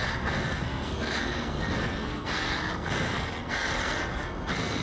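Motorcycle riding along a highway: a steady engine and wind rumble, with rhythmic panting breaths about twice a second over it.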